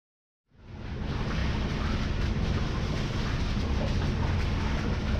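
Silence, then about a second in the steady din of a recycling plant's container line fades in: conveyors and sorting machinery running, with a constant low hum underneath.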